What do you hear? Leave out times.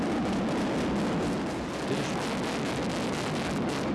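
A continuous rumble with dense crackling as a long concrete viaduct collapses in an explosive demolition, with concrete and debris coming down.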